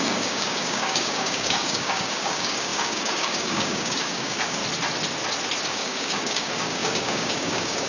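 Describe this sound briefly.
Heavy rain pouring steadily onto pavement and grass in a thunderstorm.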